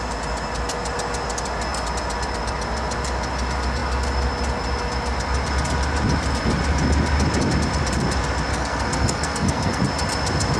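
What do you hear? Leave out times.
Two diesel locomotives, an EMD SD40-2 and a GE AC44CW, pull a freight train slowly past at close range. The engines rumble, the wheels clatter over the rails, and the sound grows steadily louder as the locomotives come alongside.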